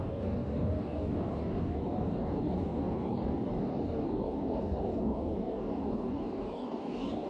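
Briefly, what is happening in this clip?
Brussels Metro train pulling out of the station and picking up speed: steady wheel-on-rail noise with a whine that rises in pitch from the traction motors as it accelerates.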